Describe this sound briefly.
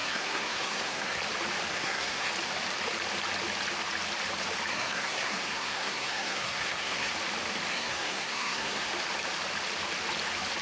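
Shallow rocky stream and small waterfall running steadily, with a few small sharp sounds over the rushing water.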